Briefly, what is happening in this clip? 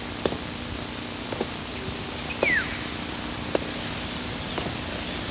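Steady hiss, as from an old VHS soundtrack, with sparse faint clicks and two short falling chirps.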